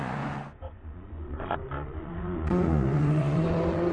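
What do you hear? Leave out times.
Performance car engines revving and accelerating through city traffic, over several cut-together clips; the engine notes rise in pitch several times. Traffic noise runs underneath.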